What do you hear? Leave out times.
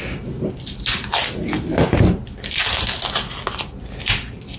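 Green plastic shrink wrap and filament tape being torn and peeled off a battery pack, in irregular bursts of ripping and crinkling.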